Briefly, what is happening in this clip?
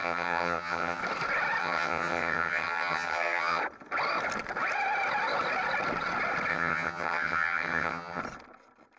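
Traxxas Rustler VXL's Velineon brushless motor and drivetrain whining at speed, with the tyres churning over dirt and gravel, heard close-up from a camera riding on the truck.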